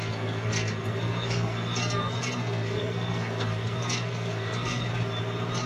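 John Deere tractor's diesel engine running steadily under load as it pulls a spring-loaded plough through the soil, heard from inside the cab: a constant low drone with light, irregular clicks and rattles over it.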